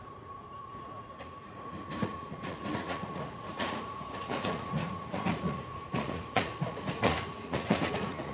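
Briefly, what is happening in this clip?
Mumbai suburban local electric train running, heard from its open doorway.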